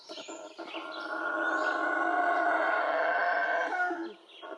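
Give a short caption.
Yucatán black howler monkey howling.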